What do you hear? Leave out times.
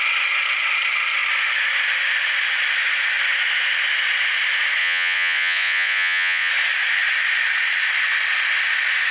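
Sound-equipped HO-scale KiHa 82 diesel railcar models running by, their DCC sound decoders playing diesel engine sound through small speakers along with the models' own mechanism and wheel noise as one steady running noise.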